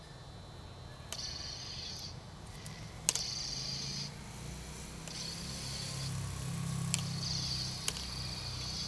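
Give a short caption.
Sharp clacks, about five, as a bamboo stick strikes a plastic toy lightsaber blade during sparring, with short bursts of high hiss between them.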